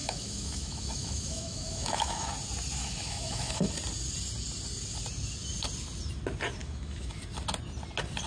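Light rustling with scattered small clicks and taps as hands press a coconut's fibrous root ball down into loose cocopeat in an enamel bowl, the sharpest tap about three and a half seconds in. A steady faint high hiss runs underneath.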